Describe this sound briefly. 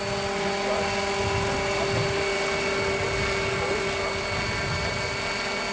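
Electric MD500 scale RC model helicopter in flight carrying a heavy slung load: a steady whine from its electric motor and rotor.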